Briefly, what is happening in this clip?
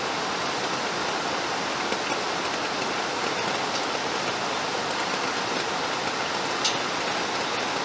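Steady rain falling, an even hiss that holds without breaks.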